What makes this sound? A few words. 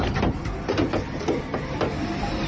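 truck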